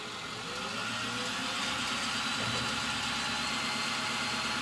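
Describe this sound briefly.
Hook-lift truck engine idling.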